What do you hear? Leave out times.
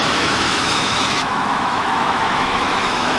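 Steady hiss of rain falling.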